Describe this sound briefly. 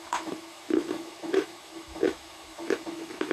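Someone biting into and chewing a lump of hard, crumbly blue Uzbek edible clay.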